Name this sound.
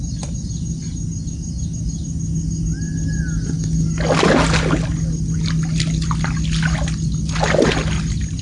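fish splash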